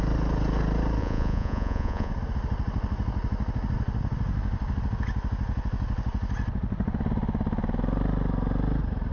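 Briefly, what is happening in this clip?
A single-cylinder dual-sport motorcycle engine running under way, its pitch rising and falling a few times with the throttle.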